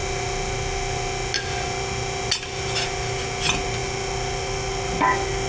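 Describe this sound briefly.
Geka 50-tonne hydraulic ironworker running, its pump motor giving a steady hum with a clear tone, broken by scattered sharp clicks and knocks of steel and tooling being handled.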